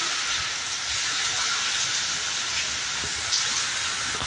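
Heavy rain falling steadily on a paved courtyard and wet ground as an even hiss, with a couple of brief taps near the end.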